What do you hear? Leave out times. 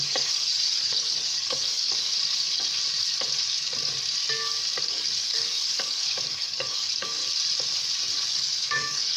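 Sliced onions frying in hot oil in a metal pot.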